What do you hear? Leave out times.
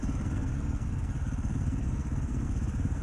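Off-road rally motorcycle engine running under the rider, heard from a helmet-mounted camera.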